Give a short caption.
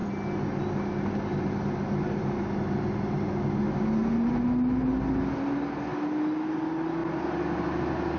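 Diesel engine of a DB VT 646 (Stadler GTW) multiple unit.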